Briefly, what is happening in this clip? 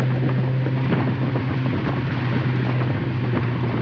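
Cabin sound of a 1991 Volkswagen Jetta under way: the engine and exhaust drone at a steady pitch while cruising, over road noise.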